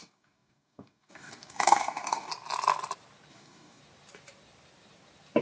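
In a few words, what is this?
drink can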